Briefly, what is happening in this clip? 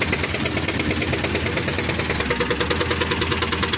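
Caterpillar 320L hydraulic excavator's diesel engine running steadily with a rapid, even pulsing. Its note dips and recovers briefly a couple of times.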